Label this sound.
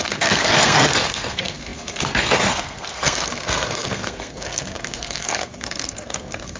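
plastic bag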